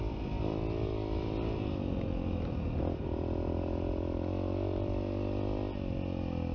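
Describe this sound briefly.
Dirt bike engine revving up and down as it is ridden along a rough trail, heard close from a handlebar-mounted camera. The pitch rises and falls continually with the throttle.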